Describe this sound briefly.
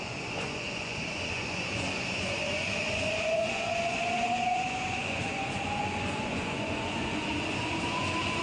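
JR West 323 series electric train moving off along the platform, its motor whine rising slowly and steadily in pitch as it gathers speed, over the running noise of the wheels on the rails.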